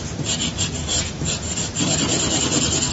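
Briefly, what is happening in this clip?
Colored pencil scratching on the paper of a coloring book in quick back-and-forth shading strokes.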